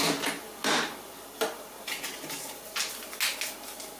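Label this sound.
coffee machine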